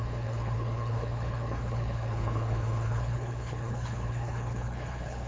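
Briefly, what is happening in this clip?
Diesel engines of a JCB 3DX backhoe loader and a Mahindra tractor running steadily while the backhoe loads soil into the tractor's trolley, with a few short knocks.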